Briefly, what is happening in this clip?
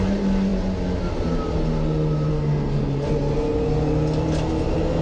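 Mk1 Ford Escort race car's engine heard from inside the stripped cabin under racing load, its pitch climbing and dropping several times with throttle and gear changes.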